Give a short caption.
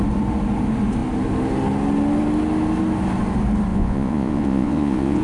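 Lamborghini Aventador's V12 engine heard from inside the cabin, its revs repeatedly rising and falling as the car moves through traffic.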